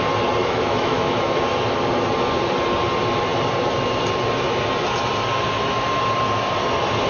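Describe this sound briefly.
Steady roar of a homemade soil-lined bucket furnace blasted by a small electric blower, fire and air rushing together.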